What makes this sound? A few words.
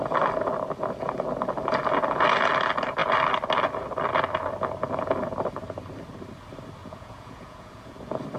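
wind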